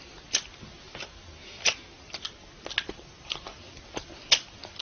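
A series of short, sharp clicks at an uneven pace, roughly two a second.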